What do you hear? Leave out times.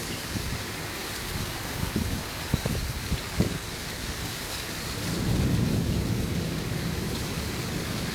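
Heavy rain pouring down in a severe windstorm: a steady hiss.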